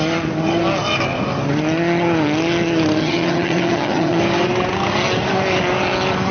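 Autocross cars racing on a dirt track, engines revving hard, their note rising and dipping again and again with the throttle, over a steady rushing noise.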